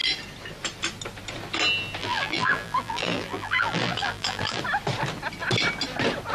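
Light, irregular clinks and taps of china cups, saucers and cutlery at a laid tea table.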